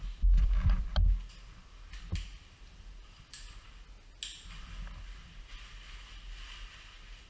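Three heavy knocks in quick succession about half a second in, followed by a few sharp, separate clicks, while a caver aid-climbs the rock.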